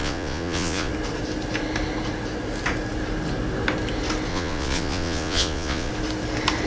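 Scattered light clicks and taps of fingers handling a replacement laptop keyboard and pressing its ribbon cable into the connector, over a steady faint hum.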